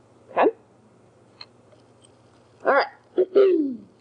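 A woman's voice speaking two short words, then laughing briefly near the end, with a low, quiet hum in the pause between.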